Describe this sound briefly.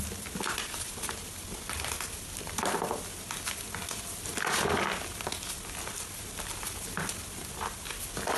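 Reformed pink gym chalk crumbling and crunching in the hands: scattered sharp cracks and short gritty crunches.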